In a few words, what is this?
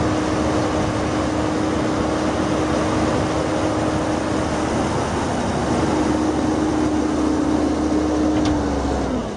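dump truck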